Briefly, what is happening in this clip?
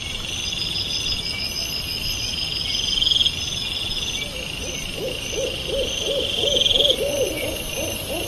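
Night-time insect chorus.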